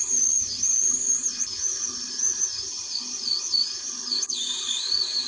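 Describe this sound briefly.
CNC lathe turning a long, slender workpiece, giving off a high, wavering whistle that slides slowly lower in pitch.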